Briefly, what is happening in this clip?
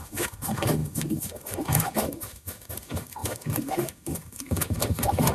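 Knives scraping the scales off small snook (robalo), a rapid run of short rasping strokes on the fish and the wooden cutting board.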